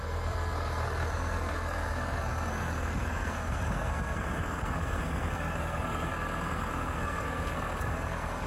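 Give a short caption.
Tractor engine running steadily under load while ploughing, heard close with a strong low drone.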